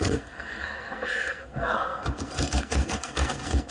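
A knife slitting the packing tape on a cardboard box: a faint scraping, then a run of light clicks and taps as the tape and cardboard are worked by hand.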